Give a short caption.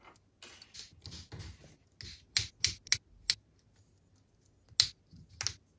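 Plastic cable drag chain clicking and rattling as it is handled and its links are pressed into place. The clicks are sharp and irregular, some coming in quick clusters.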